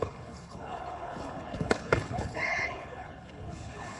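Padded foam swords smacking during sparring: a sharp hit just after the start, then two quick hits close together about two seconds in, followed by a short high-pitched shout, over background crowd chatter.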